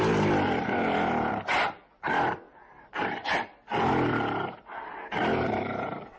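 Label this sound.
gorilla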